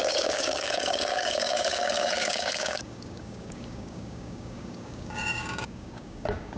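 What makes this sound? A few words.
blender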